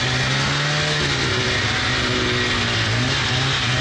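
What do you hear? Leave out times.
2004 Polaris RMK 800 snowmobile's two-stroke twin engine running under way.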